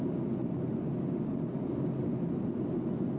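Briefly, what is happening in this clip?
Steady cabin noise inside a Boeing 737-800 in flight: the low, even drone of its CFM56-7B turbofan engines and the rush of air past the fuselage, heard from a seat over the wing.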